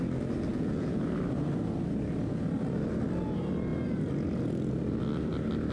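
Motorcycle engine running steadily under throttle through a wheelie, with heavy wind noise rushing over the microphone.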